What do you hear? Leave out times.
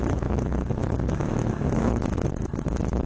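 Motorcycle engine running while riding, heard through a bike-mounted camera, with heavy wind and road noise over it and a thin steady high whine above.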